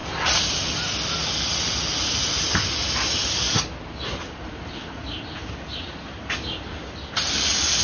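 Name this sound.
spray can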